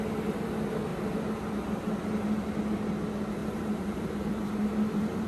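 Mecca Turn 460x1000 centre lathe running with a steady hum, its power feed engaged at the maximum feed rate.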